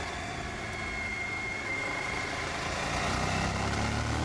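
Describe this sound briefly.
Suzuki V-Strom DL1000's V-twin engine running while riding, its pitch rising and falling as the throttle is opened and eased off.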